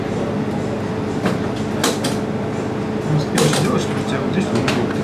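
A few sharp clicks and snaps, the loudest about two and three and a half seconds in, from hands working the wires of a twisted-pair cable end, over an indistinct murmur of voices and a steady hum.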